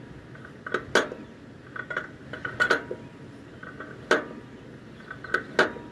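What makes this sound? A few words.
metal clanking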